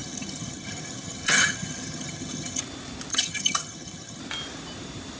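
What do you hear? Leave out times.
Eggs cracked against a stainless steel mixing bowl.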